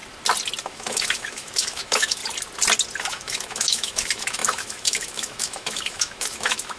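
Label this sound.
dripping water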